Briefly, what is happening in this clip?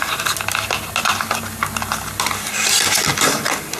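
Stiff plastic blister packaging being pried open and flexed by hand.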